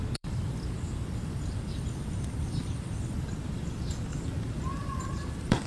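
Outdoor ambience: a steady low rumble with a short bird call about four and a half seconds in, then a single sharp click. The sound cuts out for an instant twice.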